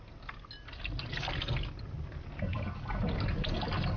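Water poured from a teapot trickling over a plate and splashing into a sink, rinsing the soap off the dishes.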